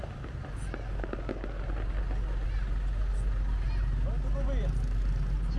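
Outdoor crowd ambience: voices over a heavy, steady low rumble, with several sharp pops in the first two seconds.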